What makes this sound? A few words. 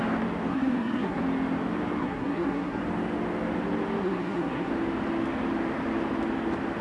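siren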